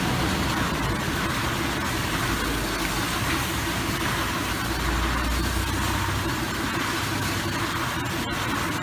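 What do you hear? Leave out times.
Yamaha Sniper 150's single-cylinder four-stroke engine, fitted with a dry clutch and an aftermarket exhaust, idling steadily.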